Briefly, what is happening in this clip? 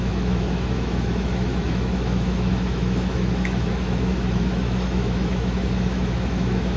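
Steady low mechanical hum throughout, with a few faint short clicks of chewing and food handling.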